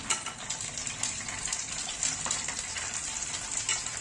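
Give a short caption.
Meatball-filled wonton cups frying in shallow hot oil in a nonstick pan: a steady crackling sizzle, with a few sharper clicks from the metal tongs turning them.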